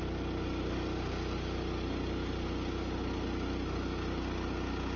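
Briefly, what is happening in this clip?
Gas engine of a NorthStar 37-ton log splitter running steadily, its note shifting several times as the hydraulic ram works through logs.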